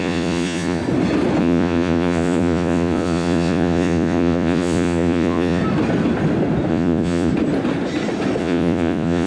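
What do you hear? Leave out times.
Railroad cars rolling past, their wheels clattering over rail joints, with short high wheel squeals on and off.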